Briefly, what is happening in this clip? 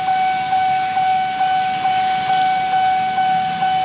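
Railway level-crossing warning alarm ringing: one steady high tone pulsing in a fast, even rhythm, the signal that a train is coming through the crossing.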